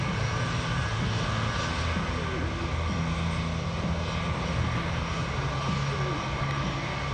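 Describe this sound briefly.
C-17 Globemaster III's four Pratt & Whitney F117 turbofan engines running on the ground as the transport rolls along the runway: a steady jet rumble with a constant high whine over it.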